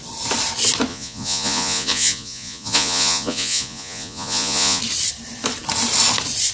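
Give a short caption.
Sewer inspection camera's push rod being pulled back by hand through the line: irregular rubbing and scraping with a few sharp clicks.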